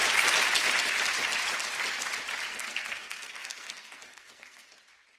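Audience applauding: a dense patter of many hands clapping that fades away steadily and stops shortly before the end.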